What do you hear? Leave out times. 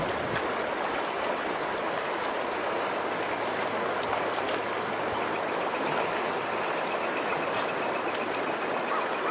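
River water running steadily, an even, unbroken rush of moving water.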